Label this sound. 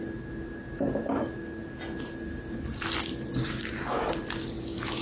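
spoon stirring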